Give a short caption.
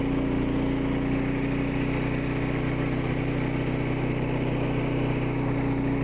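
Frontier OS23 portable bandsaw mill's small gasoline engine running.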